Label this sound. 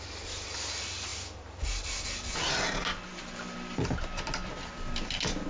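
tool jig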